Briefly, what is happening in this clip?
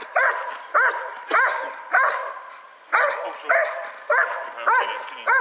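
Belgian Malinois giving a bark-and-hold at a protection-training helper.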